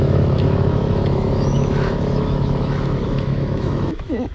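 Motorcycle engine running steadily at close range, cutting off suddenly about three and a half seconds in.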